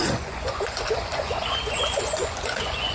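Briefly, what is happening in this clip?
The electric motors and gear drives of RC scale crawlers whine as they drive over rough ground.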